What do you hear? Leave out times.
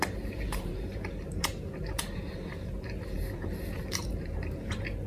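Close-miked chewing and mouth sounds of a person eating nasi goreng pattaya, fried rice wrapped in omelette, with many scattered sharp clicks over a steady low hum.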